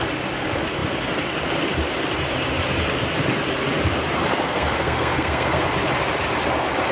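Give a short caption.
A Williams O-gauge GG1 locomotive and its passenger cars running on three-rail tubular steel track laid on plywood. The wheels make a steady rolling rail noise.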